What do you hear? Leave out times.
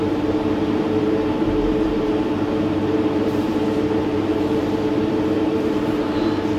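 A steady hum of two or three held low tones that do not change, with a few faint taps.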